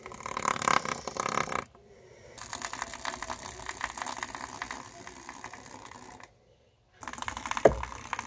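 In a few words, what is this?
snake tail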